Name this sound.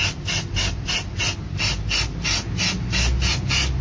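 spray paint can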